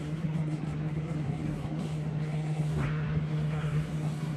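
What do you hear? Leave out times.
Alcohol prep pad being rubbed back and forth along a truck's door frame and window channel, a soft irregular wiping, over a steady low hum.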